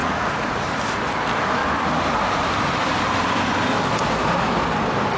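Steady hum of road traffic, with a few faint crunches of cats chewing dry kibble.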